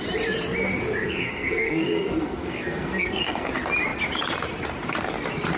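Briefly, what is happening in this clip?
Small birds chirping and singing throughout, with a few sharp knocks and clicks scattered among them.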